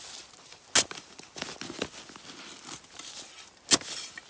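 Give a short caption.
Dry branches and brush being handled and broken.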